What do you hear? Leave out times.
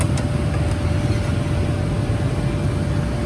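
Steady street-traffic noise of motorbikes passing on a busy road.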